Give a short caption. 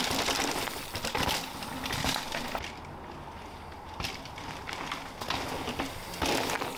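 Giant Glory downhill mountain bike ridden down a rocky dirt trail: tyres crunching over dirt and stones, with frequent sharp clattering knocks as the bike hits rough ground, loudest in a few passing surges.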